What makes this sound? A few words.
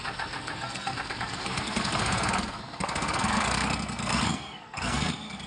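diesel engine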